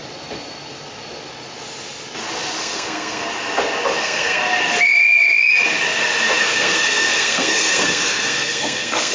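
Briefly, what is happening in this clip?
Meitetsu electric trains running through a station: a steady rumble and clatter of steel wheels on rail.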